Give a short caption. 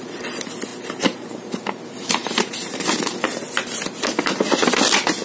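Folded paper instruction leaflet being unfolded and opened out by hand.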